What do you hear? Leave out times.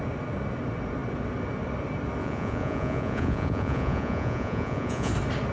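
Inside an R160B Alstom subway car: the steady rumble and hum of the train, slowly growing louder.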